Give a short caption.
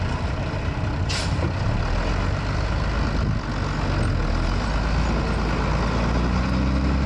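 International feed-mixer truck's engine running as the truck drives.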